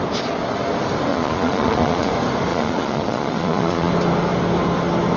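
A MAN concrete mixer truck's diesel engine running as the truck drives past on a street, with a steady rumble and road noise; a steadier, deeper engine note joins in about three and a half seconds in.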